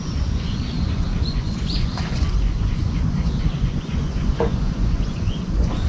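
Outdoor ambience: scattered short, high bird calls over a steady low rumble.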